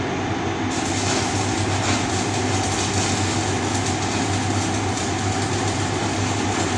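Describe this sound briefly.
Stick (electric arc) welding: the arc's steady crackling hiss over a low electrical hum.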